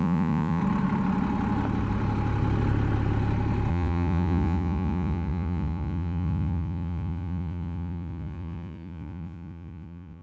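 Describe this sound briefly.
Diesel transit bus engines running under load.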